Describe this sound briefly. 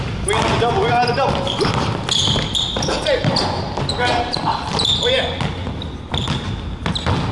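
Basketball being dribbled on a hardwood gym floor, a run of repeated bounces.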